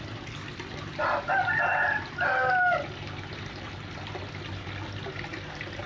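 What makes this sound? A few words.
rooster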